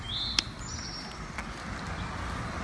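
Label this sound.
outdoor ambience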